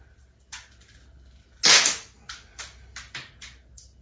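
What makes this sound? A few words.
air pistol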